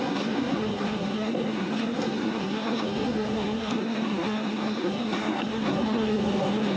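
TIG welding arc burning steadily on cast iron, a constant hum over a hiss, getting slightly louder near the end. The arc is running at low heat to soak heat into the cast iron before any aluminum bronze filler is added, not melting the metal.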